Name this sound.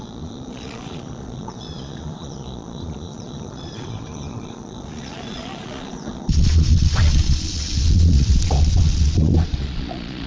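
wind noise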